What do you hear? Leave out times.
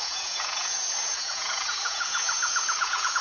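Wild birds calling over a steady, high-pitched hum of insects: scattered short chirps.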